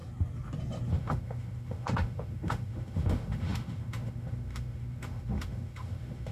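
Irregular clicks and knocks of an electric drill's plastic housing and motor parts being handled and turned over by hand, the loudest a little over one and a half seconds in and again about two and a half seconds in. A steady low hum runs underneath.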